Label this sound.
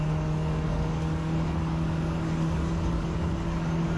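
car engine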